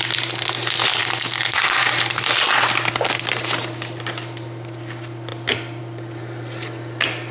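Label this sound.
plastic wrapper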